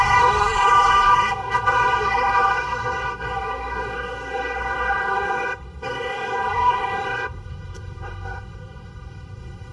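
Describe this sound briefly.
Vehicle horns honking from a passing convoy.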